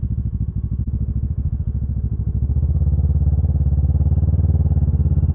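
Sport motorcycle engine running at low speed with a fast, even throb, growing a little louder about two seconds in.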